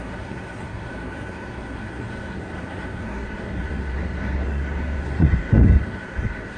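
Corded electric hair clippers running with a steady hum as they trim at the temple. About five and a half seconds in, two dull low thumps stand out as the loudest sounds.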